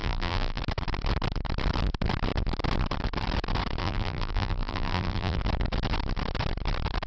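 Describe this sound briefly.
Motorcycle ridden at speed, with steady wind rush over the onboard microphone and engine noise underneath. A faint steady whine runs through most of it.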